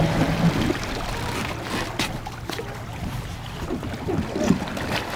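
Jet ski engine running at low speed with a steady hum, cutting off a little over half a second in. After it, a quieter stretch with a few faint knocks.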